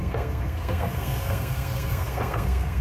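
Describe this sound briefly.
Kobelco SK200 hydraulic excavator's diesel engine running steadily under digging load, a deep constant drone. A handful of sharp knocks cut through it.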